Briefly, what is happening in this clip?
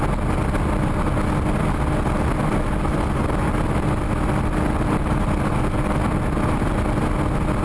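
Jaguar F-Type S's supercharged 3.0-litre V6 holding about 6,000 rpm in seventh gear at around 285 km/h, a steady engine drone under loud wind and tyre roar inside the cabin.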